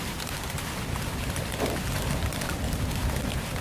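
Steady rain falling, with many individual drops ticking sharply over an even hiss and a low continuous rumble underneath.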